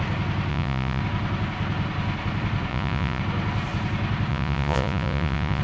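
Portable bandsaw mill's small engine running steadily at idle, with a few faint light clicks over it.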